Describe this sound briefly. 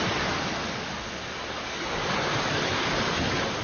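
Ocean surf breaking on a beach.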